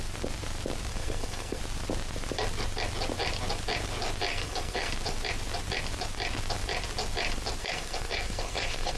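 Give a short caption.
A long run of quick, sharp taps or clicks.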